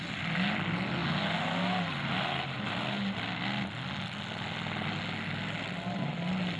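Several demolition derby cars' engines revving hard at once, their pitch rising and falling as the drivers push against each other, over a steady din.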